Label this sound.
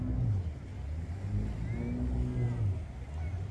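outboard motor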